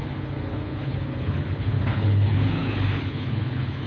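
A low mechanical hum that grows loudest about halfway through and then eases off.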